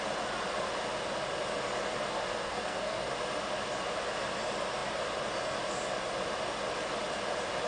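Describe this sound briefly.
Steady blowing noise of a fan or air handler running throughout.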